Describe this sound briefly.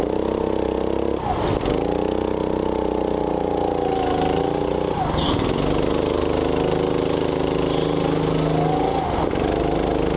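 Go-kart engine running hard through a lap, heard from the driver's seat.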